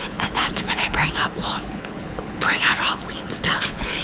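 A woman whispering excitedly, a string of breathy syllables with a short pause in the middle.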